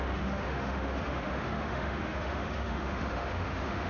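An H0-scale Märklin model train, a diesel locomotive hauling coal wagons, running along the track with scattered faint clicks, over a steady hall din with a deep rumble.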